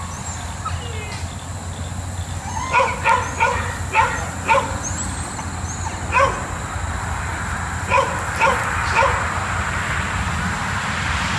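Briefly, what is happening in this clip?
Kelpie barking at sheep, as a yard dog does to move them.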